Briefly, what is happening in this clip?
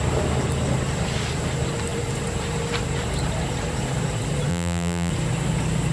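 A motor running steadily, a low even drone, with a few faint clicks over it.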